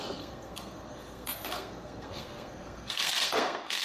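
Hand socket ratchet clicking in quick runs, with a few small metal clicks early on and the loudest ratcheting in the last second.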